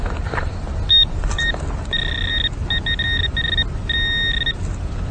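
Metal detector beeping: from about half a second in, a run of short and longer beeps at one steady high pitch, signalling metal near the coil. A low rumble runs underneath.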